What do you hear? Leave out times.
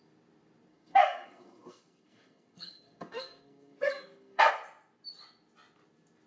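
A puppy barking at a cat.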